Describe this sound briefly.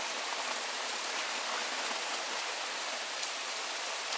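Steady rain falling, an even hiss of many small drops with no change in strength.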